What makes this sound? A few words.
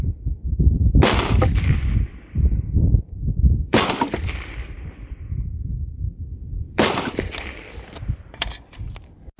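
rifle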